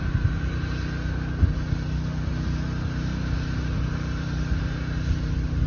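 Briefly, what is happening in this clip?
A steady engine hum, like a motor running at idle, under the low buffeting rumble of wind on the microphone.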